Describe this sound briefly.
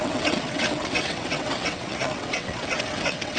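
1914 Wallis & Steevens steam traction engine running as it drives along, a steady mechanical clatter with a fast, even beat.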